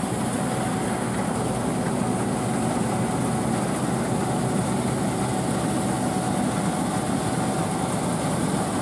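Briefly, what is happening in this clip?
New Holland CS6050 combine harvester at work.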